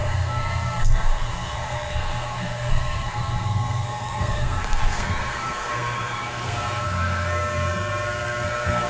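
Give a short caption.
Corded electric pet hair clipper running with a steady buzz, getting louder and softer as it is worked through a miniature schnauzer's fur, with several sharp clicks along the way.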